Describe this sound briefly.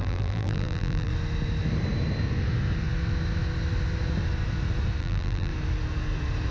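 Motorcycle engine running at a steady cruise under a constant rush of wind on the microphone, its pitch sagging gently and rising again.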